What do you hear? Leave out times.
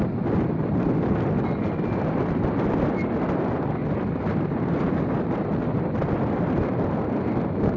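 Steady loud rush of wind on the microphone over the running noise of a moving train.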